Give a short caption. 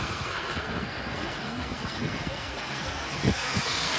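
Radio-controlled model jet flying a pass over the runway.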